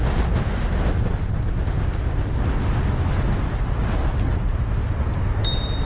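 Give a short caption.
Steady wind buffeting a GoPro's microphone during a bicycle ride, with occasional short clicks and rattles.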